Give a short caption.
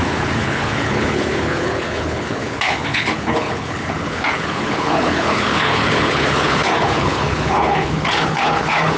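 Scattered metallic clicks, knocks and clatters of sewing-machine stand and table parts being handled during assembly, over a steady background rumble.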